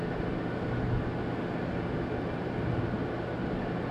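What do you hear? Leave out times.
A steady mechanical drone: an even rushing noise with a low hum.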